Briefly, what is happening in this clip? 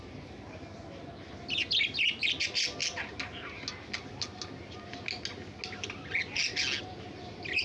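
Small pet parrots chirping and chattering in short bursts of rapid high notes, several times over.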